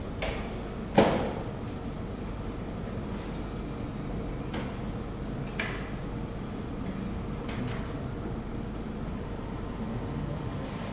berlin, hermannplatz: warenhaus, imbiss - the city, the country & me: snack bar at karstadt department store
the city, the country & me: june 3, 2008
Berlin, Germany, 15 June 2008